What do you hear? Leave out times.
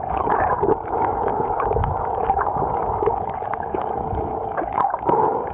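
Water sounds heard with the microphone under the surface: a continuous muffled gurgling wash with many faint scattered clicks and occasional low thumps.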